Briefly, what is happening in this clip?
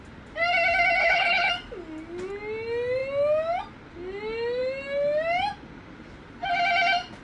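A man imitating vehicle sounds with his voice: a short steady horn-like honk.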